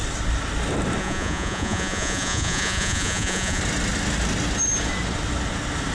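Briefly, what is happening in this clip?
Road traffic noise with a steady low rumble, heard from a bicycle riding along the road.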